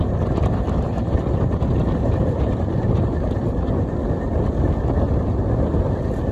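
Indian passenger train running at speed, heard from an open coach doorway: a steady, loud rushing rumble of wheels on track, mixed with wind on the microphone.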